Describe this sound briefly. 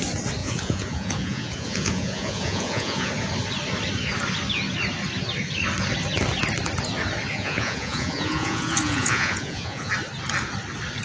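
Water sloshing and dripping as a wet cast net is gathered by hand and lifted out of shallow river water, over a steady background hiss.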